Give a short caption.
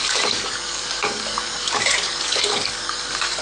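Egg-lemon liaison pouring in a thin stream into a stainless steel pot of boiling trotter soup, with a spoon stirring steadily and clicking irregularly against the pot. The constant stirring keeps the egg from curdling.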